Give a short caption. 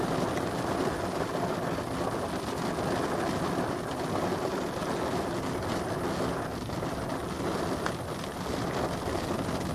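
Steady rain during a thunderstorm, heard through rain-spattered glass.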